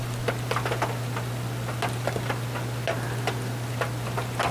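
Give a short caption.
Scattered sharp clicks and ticks at irregular intervals over a steady low electrical hum.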